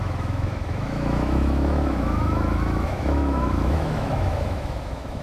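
Yamaha MT-15 V2's 155 cc single-cylinder engine running as the motorcycle rides off at low speed, its pitch rising and falling several times as the throttle opens and closes.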